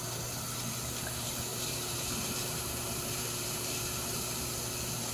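Steady watery rushing with a faint hum from a running lab-scale distillation column, its ethanol–water mixture bubbling inside.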